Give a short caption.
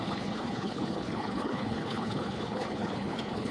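Auto-rickshaw (tuk-tuk) engine running steadily, heard from inside the cab with road noise.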